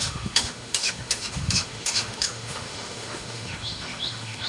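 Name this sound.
duck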